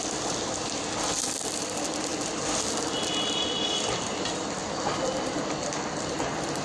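Oil and butter with ground spices sizzling steadily in a nonstick kadai over a low flame, as pieces of boiled corn on the cob are set into it. There is a soft knock about a second in.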